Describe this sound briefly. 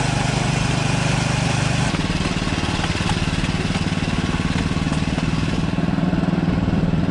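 Small engine of a ride-on miniature railway locomotive running steadily as the train carries its passengers along.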